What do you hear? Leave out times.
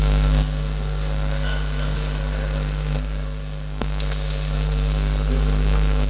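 Steady electrical mains hum from a public-address sound system.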